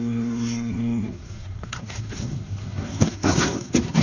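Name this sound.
boat motor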